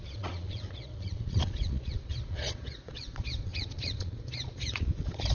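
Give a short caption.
Tapping knife cutting and knocking at the flower stalks of a palmyra palm: irregular sharp knocks and scraping cuts, a few much louder strikes among them.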